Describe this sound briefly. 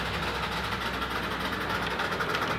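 15-inch gauge live-steam 4-4-0 locomotive and its train running past on the track: a dense rushing mechanical noise that swells as it approaches, peaks as it passes and fades as it moves away.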